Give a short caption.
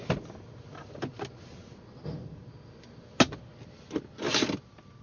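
Rear centre armrest of an Audi S7 being folded down and its pop-out cupholders opened by hand: a series of plastic clicks, clunks and brief rustles.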